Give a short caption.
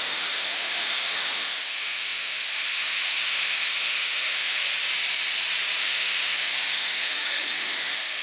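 Corded angle grinder cutting into wall tile and grout along the ceiling line.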